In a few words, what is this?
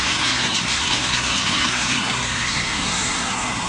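drill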